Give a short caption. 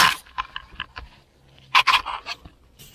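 Cloth rubbing over the microphone as the camera is handled and set down.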